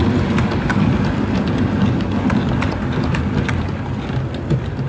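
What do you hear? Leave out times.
Model railway train running past close by.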